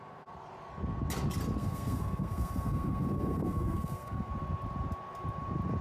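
A wire oven rack is slid in and a glass baking dish is pushed across it, making a loud, uneven low rumbling scrape with a clink about a second in. A steady high tone sounds underneath throughout.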